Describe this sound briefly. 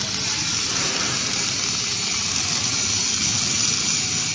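Gantry-mounted automatic welding machine's arc welding steel: a steady high-pitched hiss.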